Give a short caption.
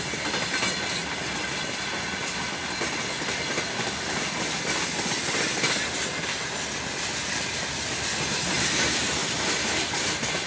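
Open-top freight wagons of a long freight train rolling past close by.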